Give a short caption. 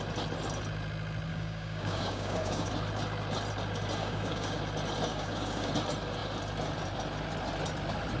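Force Balwan 500 tractor's four-cylinder direct-injection diesel engine running steadily under load while it drives a rotavator, the rotary blades churning dry cloddy soil with a noisy rumble and scattered clicks.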